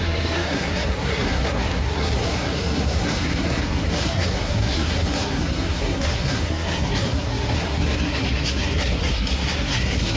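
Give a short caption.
Freight train wagons rolling past close by.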